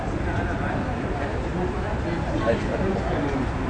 Berlin: Vermessungspunkt Friedelstraße / Maybachufer - Klangvermessung Kreuzkölln ::: 10.09.2011 ::: 01:59